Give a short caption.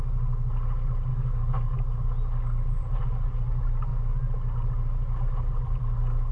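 Mariner 20 hp outboard motor running steadily under way, a constant low drone that does not change in pitch or level.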